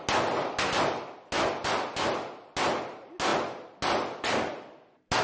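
Handgun fired shot after shot, about a dozen shots at uneven gaps of roughly half a second with a short pause before the last, each ringing off in the echo of an indoor shooting range.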